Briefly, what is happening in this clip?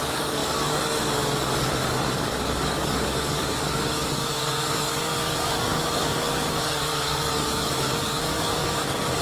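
Syma X8C quadcopter's electric motors and propellers heard from its onboard camera in flight: a loud, steady whine, its pitch wavering slightly as the throttle shifts.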